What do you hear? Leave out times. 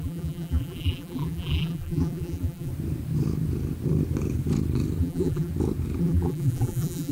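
Black domestic cat purring steadily and quietly while being stroked.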